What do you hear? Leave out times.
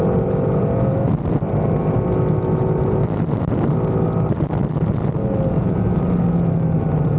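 Motorcycle engine running under way, with wind rushing over the microphone. The engine note shifts in pitch.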